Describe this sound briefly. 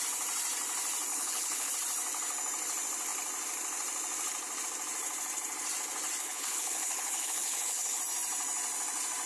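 A small tractor's single-cylinder diesel engine runs steadily, driving a large circular saw blade that rips lengthwise through a log, with a continuous high-pitched cutting hiss over the engine clatter.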